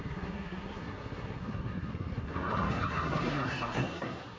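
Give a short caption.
A vehicle engine running steadily, heard from inside the cab, under a wash of road and rain noise.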